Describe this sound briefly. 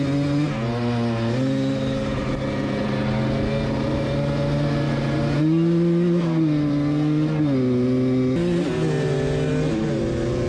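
Two-stroke ATV engines from a Yamaha Blaster and a Kawasaki Tecate 4, recorded onboard as they ride side by side. The engines rev up and drop in pitch at each gear change several times.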